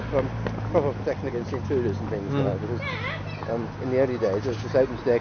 Efford Walk Two: About flats on Torridge Way - About flats on Torridge Way
24 September 2010, 17:27